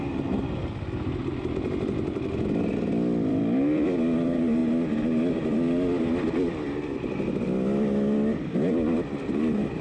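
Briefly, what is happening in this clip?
KTM dirt bike engine running hard under load on a steep rocky climb. The revs rise and fall constantly as the throttle is worked.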